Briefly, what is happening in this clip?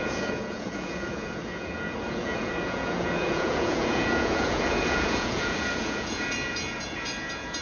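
MBTA commuter rail train with bilevel coaches rolling along the platform, its wheels rumbling and clattering.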